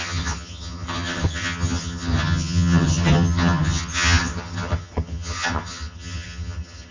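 Rough stones scraping and grinding against each other as a large rock is worked by hand, with scattered sharp clicks of stone on stone and one heavy knock a little over three seconds in.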